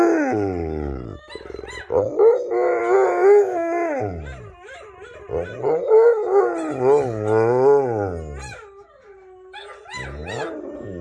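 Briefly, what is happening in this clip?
Rottweiler howling along with dogs howling from a television.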